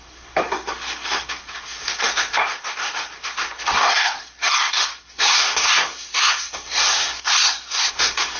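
Sections of a XERO water-fed pole sliding into one another as it is put back together: irregular rubbing and scraping strokes with a few sharper knocks.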